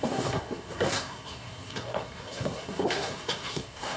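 Kittens wrestling on a wooden floor: irregular scuffles and rustles of paws and bodies against the floor and a towel, the loudest about a second in.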